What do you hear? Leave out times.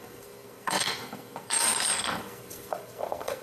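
Metal tools and small parts clinking and clattering as they are handled and set down on a wooden workbench.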